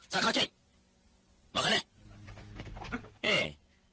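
Three short vocal outbursts from a person's voice, each well under a second long, spaced about one and a half seconds apart. A quieter stretch of voice sound comes between the second and the third.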